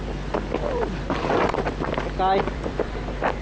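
Cricket field sounds: a sharp knock about three-quarters of a second in as bat meets ball, scuffling and clatter as the batters set off, then a short shouted call from a player, typical of calling a quick single.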